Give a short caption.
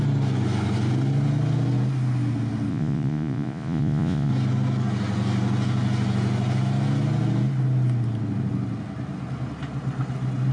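GAZ-66 truck engine revving up and down in repeated surges.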